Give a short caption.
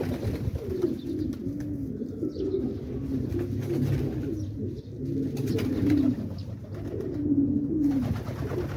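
A flock of domestic pigeons cooing continuously, many low overlapping coos, with a few brief flutters of wings now and then.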